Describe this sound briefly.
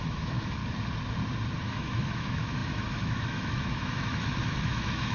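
John Deere 2066 combine harvester running steadily, heard through several edit cuts.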